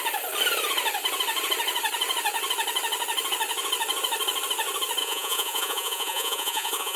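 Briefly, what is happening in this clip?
Graco Magnum X7 airless sprayer's electric pump motor running under load, pushing paint out through the line and gun. Its whine drops in pitch as it starts.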